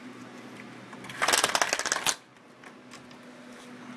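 Horizontal window blinds clattering: a rapid run of clicks for about a second, starting about one and a half seconds in.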